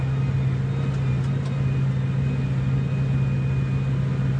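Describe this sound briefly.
Case Maxxum 100 hp tractor engine running steadily while pulling a scarifier through stubble, heard inside the cab: an even low drone with a thin high whine above it.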